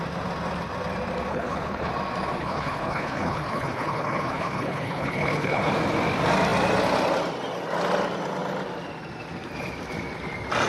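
Tatra trial truck's diesel engine running under load as the truck crawls over rough ground, with a thin whine in the middle. A burst of rushing noise comes about six and a half seconds in and a short sharp one near the end.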